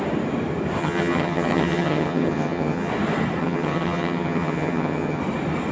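Moscow Metro train approaching the platform through the tunnel: a steady noise of wheels on rails, with a faint high whine through the first part.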